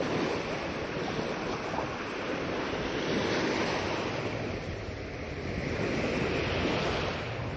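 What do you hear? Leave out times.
Small waves washing over sand at the shoreline.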